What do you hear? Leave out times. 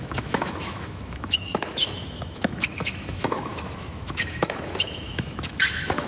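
Tennis rally on a hard court: sharp pops of rackets striking the ball and the ball bouncing, at irregular spacing, with short high squeaks of shoes on the court surface in between.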